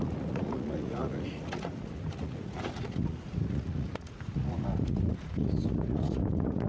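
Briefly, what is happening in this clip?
Wind buffeting the microphone in a heavy low rumble, over the light clacks and taps of split spruce shakes being handled and set in place on a roof by hand.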